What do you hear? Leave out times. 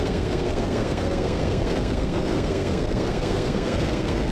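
Heavy wind rush on a helmet-mounted camera at motorway-like speed, about 100 km/h, with the Honda CBR900RR's inline-four engine droning faintly and steadily underneath.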